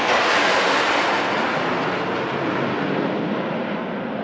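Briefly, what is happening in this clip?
Four Blue Angels F/A-18 Super Hornet jets flying past in close formation, a loud, steady jet-engine roar.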